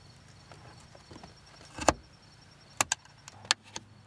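Sharp clicks and snaps of the rear parcel-shelf retaining clips being pried out with a small screwdriver: one loud click about one and a half seconds in, then three or four quicker ones near the end.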